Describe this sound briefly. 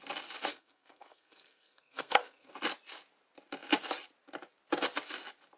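Kitchen knife chopping an onion on a clear plastic cutting board.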